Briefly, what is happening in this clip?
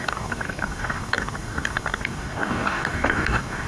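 Shimano Sienna spinning reel being cranked in short stretches while jigging, a light gear whirr that comes and goes, with scattered clicks and knocks throughout.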